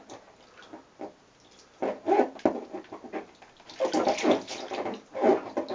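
A baby vocalizing in short spells, once about two seconds in and again, louder, from about four seconds in.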